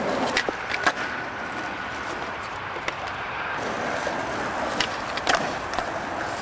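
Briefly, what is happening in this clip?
Skateboard wheels rolling over rough asphalt in a steady rumble.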